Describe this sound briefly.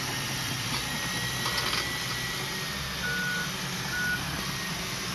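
Komatsu D31P bulldozer's diesel engine running steadily as it pushes dirt.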